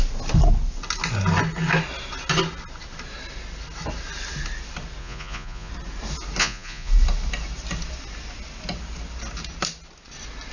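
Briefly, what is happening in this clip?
Wire-harness connector plugs being handled and pushed back into the sockets of a plasma TV's power board: scattered small plastic clicks and knocks with the noise of cables being moved.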